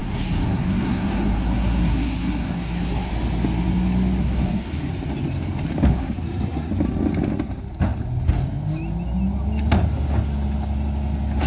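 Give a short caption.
Mack LE garbage truck's diesel engine running, its revs rising and falling several times as it speeds up to drive the McNeilus rear loader's hydraulic packer. Sharp clanks of loading come now and then.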